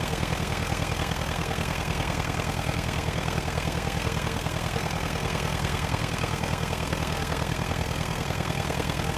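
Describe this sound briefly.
Case VAC tractor's four-cylinder engine idling.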